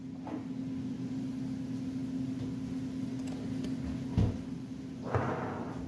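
A few knocks and thumps of kitchen items being handled and set down on the worktop, over a steady low hum. There is a small knock under half a second in, a sharp thump about four seconds in, and a heavier thud with a short rattle about a second later.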